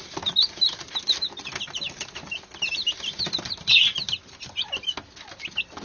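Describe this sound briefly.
Aseel chicks peeping continually: many short, high calls.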